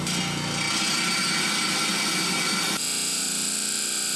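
Diamond-blade wet saw running and cutting through a small piece of agatized coral: a steady, high-pitched grinding whose tone shifts about three seconds in.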